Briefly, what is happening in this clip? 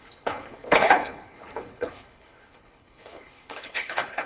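Irregular metal clinks and knocks of hand tools and bolt hardware being handled on a car's front sway bar end link and control arm.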